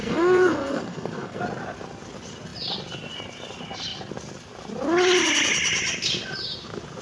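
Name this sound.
cat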